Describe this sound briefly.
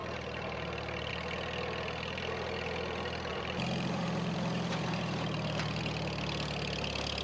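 Farmall H tractor's four-cylinder engine running.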